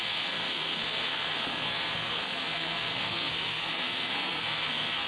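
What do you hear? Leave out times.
Tractor-driven rack saw running, the tractor engine powering the circular blade as it rips the first cut along a spruce log. A steady, dense mechanical noise.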